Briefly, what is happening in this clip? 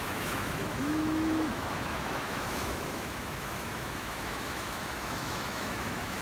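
Surf washing and breaking against jetty rocks, a steady rushing wash of water.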